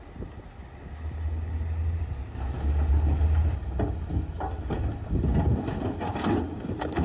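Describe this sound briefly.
Heavy tipper dump truck's diesel engine running as it raises its bed and dumps a load of rock, with repeated knocks and clatter of rocks tumbling out.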